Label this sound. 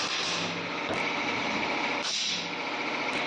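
nail gun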